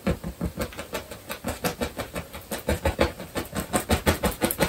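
Paintbrush dabbing and stroking oil paint onto a canvas in short, faint strokes, about five a second, growing louder and quicker toward the end.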